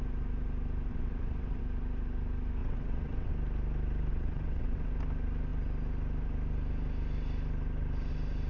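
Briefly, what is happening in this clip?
Steady low mechanical hum, like a running motor.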